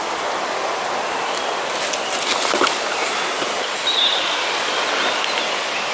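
Steady outdoor hiss with brief rustling of bilberry shrub leaves being handled. There is one sharp click a little before the middle.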